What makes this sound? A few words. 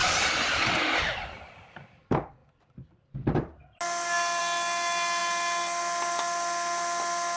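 power saw and planer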